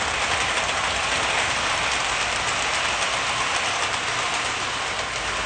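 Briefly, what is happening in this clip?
OO gauge model trains running with their coaches.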